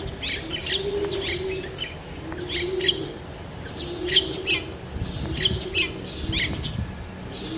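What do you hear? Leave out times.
A flock of small songbirds chirping.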